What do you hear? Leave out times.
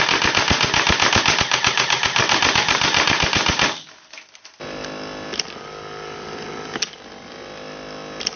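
G36 airsoft electric gearbox firing BBs on full auto.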